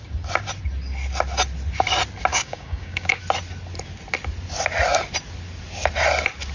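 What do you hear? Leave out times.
Kitchen knife dicing red bell pepper on a wooden cutting board: a run of sharp, irregular knife taps on the board.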